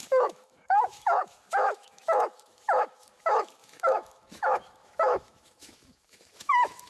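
Hunting hound barking at the tree, the steady chop of a dog with game treed: about two barks a second, with a pause of about a second near the end before it starts again.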